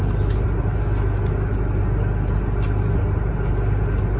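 Steady low background hum, unchanging, with a few faint light ticks.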